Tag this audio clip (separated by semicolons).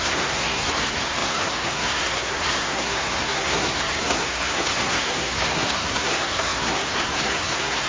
constant; park; splash; water; Water-fountain